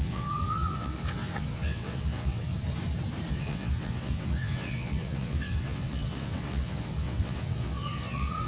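Steady high-pitched drone of insects in the forest canopy. A few short, high chirps break in now and then, one rising about half a second in and another near the end, over a low rumble.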